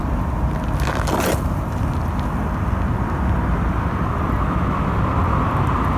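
Outdoor ambience with a low wind rumble on the phone's microphone and a brief crackly rustle of the phone being handled about a second in. A faint steady hum comes in about halfway through.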